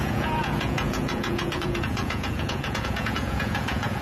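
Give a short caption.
A metal spatula striking a large flat griddle (tawa) in quick, repeated clinks as minced meat is chopped and stirred. Behind it run a steady hum of street traffic with motorcycle engines and the chatter of voices.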